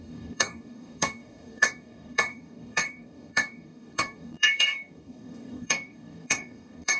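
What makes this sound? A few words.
hammer on anvil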